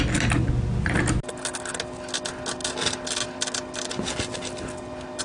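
Pennies clicking and clinking as they are picked up and stacked into the holes of a 3D-printed plastic pendulum bob: an irregular run of small, sharp clicks.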